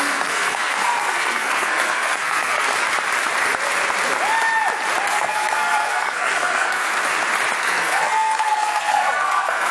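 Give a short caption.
Audience applauding steadily, with people calling and whooping over the clapping now and then.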